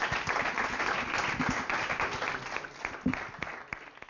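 Audience applauding, a dense patter of hand claps that thins out in the last second.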